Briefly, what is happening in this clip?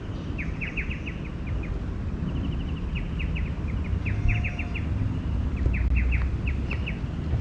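Steady chirping from a creature in the forest.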